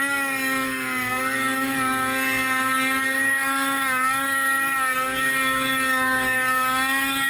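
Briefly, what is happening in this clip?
Snowmobile engine pulling through deep snow, its pitch rising and falling with the throttle.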